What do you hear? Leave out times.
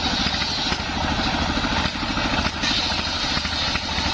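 Single-cylinder stationary diesel engine running steadily, belt-driving a large homemade table circular saw. The blade rips through waru wood boards, and a high cutting whine rises and falls with each pass.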